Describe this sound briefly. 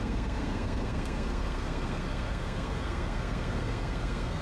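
Car cabin noise: the steady low rumble of the car's engine and road noise, heard from inside while the car idles and creeps forward in slow traffic.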